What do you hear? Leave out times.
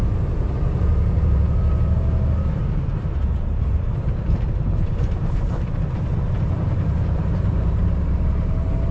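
Semi truck running down the road, heard inside the cab: a steady low drone of diesel engine and road noise.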